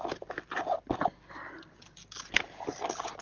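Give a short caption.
Fingertips rubbing dried masking fluid off a painted paper page, a dense irregular scratchy crackle.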